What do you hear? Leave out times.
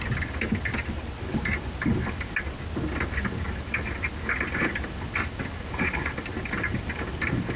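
Underwater sound picked up through a GoPro's waterproof housing on a crab trap: dense, irregular clicks and ticks over a low rumble.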